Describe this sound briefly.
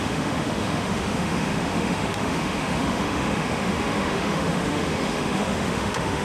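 Boeing 777-300ER airliner on final approach, its jet engines making a steady distant rushing noise, broken by a few sharp clicks.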